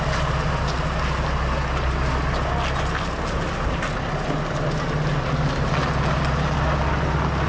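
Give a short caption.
Farm tractor's diesel engine running steadily as it tows a covered passenger trailer away, a low, even hum.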